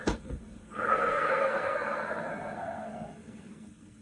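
A heavily pregnant woman breathing out slowly through a labour contraction: a faint click, then one long, faint exhalation of about two seconds that slowly fades.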